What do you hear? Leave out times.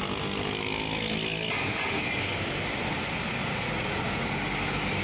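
Street traffic passing close by: motorcycle and car engines rising and falling as vehicles go past.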